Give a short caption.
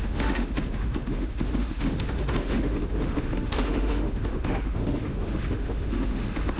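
Wind buffeting the microphone of a camera on a mountain bike riding a rough trail, with tyre rumble and frequent short rattles and knocks from the bike over rocks.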